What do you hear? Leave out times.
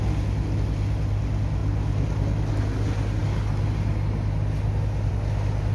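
Steady drone of a pump engine, with the rush and splash of a water hose jet washing sand into slurry.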